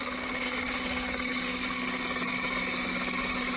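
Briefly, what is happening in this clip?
Dynali H3 ultralight helicopter in low flight and hover, its engine and rotor giving a steady drone.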